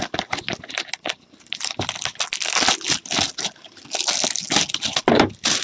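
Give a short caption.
Plastic shrink wrap being torn and crumpled off a sealed box of trading cards.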